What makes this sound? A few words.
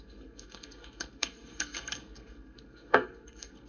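plastic wrap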